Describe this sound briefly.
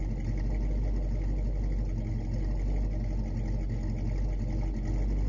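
383ci V8 of a 1986 Chevrolet C-10 idling with a steady low rumble at the dual exhaust.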